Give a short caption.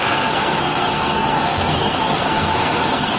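Steady hum of machine-shop machinery.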